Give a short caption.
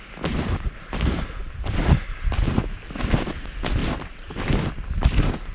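Snowshoe footsteps crunching and thudding on packed snow at a steady walking rhythm.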